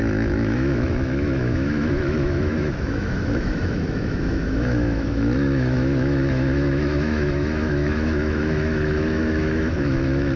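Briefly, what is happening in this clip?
Racing quad's engine revving hard under full throttle, its pitch repeatedly climbing, dropping back through gear changes, and easing off for corners, heard from a camera mounted on the quad.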